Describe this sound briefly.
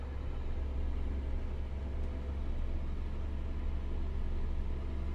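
Kässbohrer PistenBully snow groomer's diesel engine running under load, heard inside the cab as a steady, deep drone.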